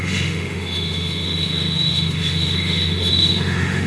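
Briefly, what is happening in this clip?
Steady low outdoor rumble like distant road traffic.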